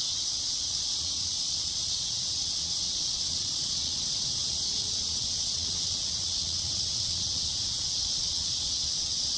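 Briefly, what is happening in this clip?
Dense, continuous chorus of summer insects: a steady high-pitched buzz that holds at one level without breaks, with a low rumble underneath.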